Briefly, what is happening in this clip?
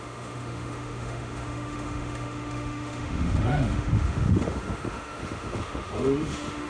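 A steady mechanical hum, broken a few times by short stretches of low, murmured speech.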